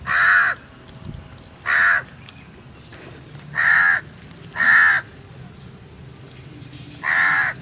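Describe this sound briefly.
A crow cawing repeatedly.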